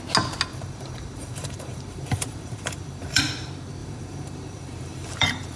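A metal serving spoon clinking against a glass baking dish and ceramic plates as dinner rolls are served. There are three sharp clinks, the loudest in the middle, with a few fainter ticks between them.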